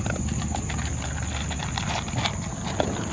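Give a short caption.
Several dogs eating dry kibble from plastic bowls: fast, continuous crunching, chewing and snuffling.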